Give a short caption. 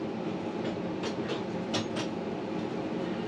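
Tram running along its line, heard from inside at the front: a steady hum of motors and rolling wheels on rail.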